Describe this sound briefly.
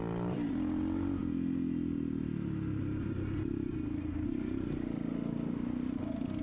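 Go-kart's Honda GX270 single-cylinder four-stroke engine running while driving, its pitch rising and falling over and over as the throttle is opened and eased off.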